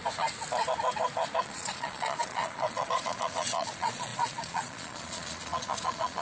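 Domestic geese cackling: quick runs of short, repeated honks in three bursts with short pauses between, fading out near the end.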